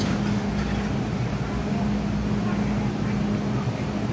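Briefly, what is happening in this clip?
Running noise inside an MTR M-Train carriage: a steady rumble with a low hum.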